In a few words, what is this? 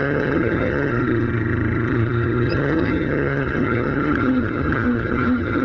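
ATV engine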